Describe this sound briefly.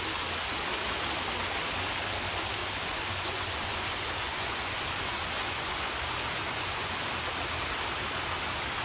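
Small waterfall with water pouring and splashing over rocks, a steady rush.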